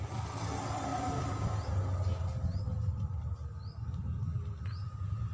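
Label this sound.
metal parts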